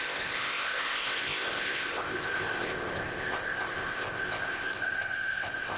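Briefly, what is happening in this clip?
Steam locomotive hauling a train past.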